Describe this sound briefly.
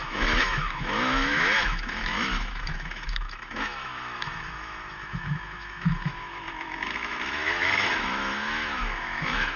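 Dirt bike engine being ridden hard, the revs climbing and dropping again and again as the rider works through the gears, with occasional knocks and rattles as the bike bounces over rough ground.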